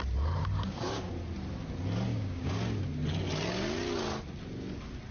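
Stripped-out Jeep Grand Cherokee race Jeep's engine revving hard on a dirt track, its pitch climbing and dropping again and again as the throttle is worked. There are two sharp knocks about half a second in, and a loud hiss of tyres spraying dirt a little past the middle.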